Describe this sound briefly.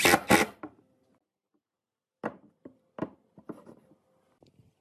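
Pine boards and strips being handled and set down on a wooden workbench: sharp wooden knocks and clatters in separate bursts.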